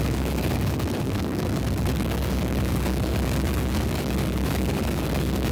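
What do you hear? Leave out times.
Open-cockpit biplane in level flight: the engine and propeller run loud and steady, under a constant rush of wind noise.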